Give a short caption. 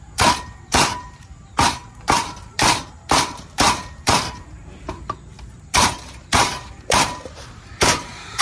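Chopping with a knife on a board.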